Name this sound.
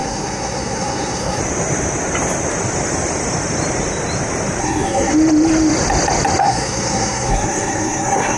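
cookware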